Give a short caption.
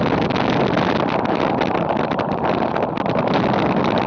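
Steady wind rush and buffeting on a bike-mounted Garmin VIRB action camera's microphone, with road-bike tyre noise on asphalt, during a fast descent.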